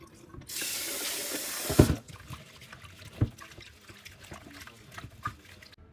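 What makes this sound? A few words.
water tap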